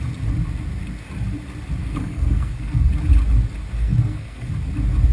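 Uneven low rumble of wind on the microphone and choppy water against a small boat's hull.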